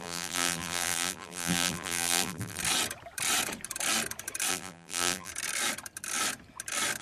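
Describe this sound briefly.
Shimano Tiagra lever-drag reel being cranked hard, its gears ratcheting in repeated bursts as line is wound in under the load of a hooked shark.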